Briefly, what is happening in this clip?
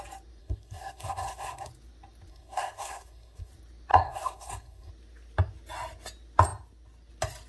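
Cleaver chopping raw chicken on a wooden cutting board: about seven irregular knocks of the blade striking the wood, between bouts of scraping and rubbing as the meat and blade slide across the board.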